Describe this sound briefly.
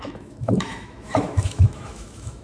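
Metal prosthetic pylon tube being handled and seated on a prosthetic foot's adapter.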